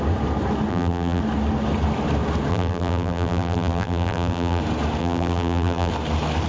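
Motorboat engine running steadily while towing a rider, a low even hum with the rush of wind and water around it, heard from on board.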